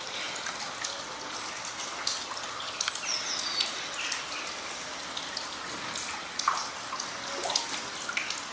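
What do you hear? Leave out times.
Steady fine rain falling and dripping, with many single drops tapping close by. Short, faint bird chirps come through now and then.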